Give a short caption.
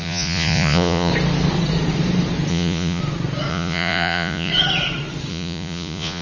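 A rooster crowing and chickens clucking, with a few light clicks in between.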